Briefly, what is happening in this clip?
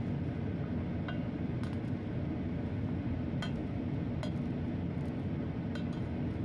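A rice paddle scraping through cooked rice and tapping against the side of a metal pot while the rice is fluffed, giving about six sharp, scattered clinks.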